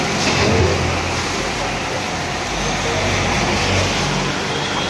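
Dosas sizzling on a hot iron griddle: a steady hiss, with a low street rumble underneath and a sharp click about a second in.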